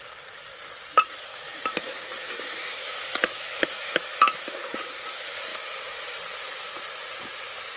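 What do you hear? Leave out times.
Curry sizzling in a steel pot over a wood-fired clay stove, a steady frying hiss.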